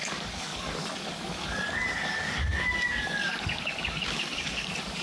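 Fish frying in oil in a pan over a wood fire, a faint steady sizzling hiss with a few light clicks and a soft knock. A bird calls once about two seconds in, one drawn-out whistled note lasting well over a second.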